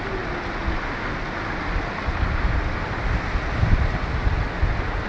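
Heavy rain falling, a steady even noise with no distinct strokes.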